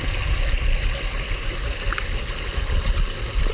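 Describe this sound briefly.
Water spilling over a small stone weir into a pool, a steady splashing rush.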